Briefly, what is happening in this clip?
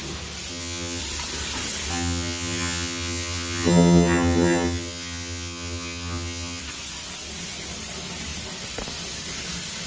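Steady hiss of water running in a shower or bath.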